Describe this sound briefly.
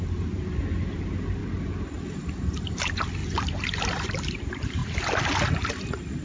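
Water splashing and dripping in a shallow muddy ditch.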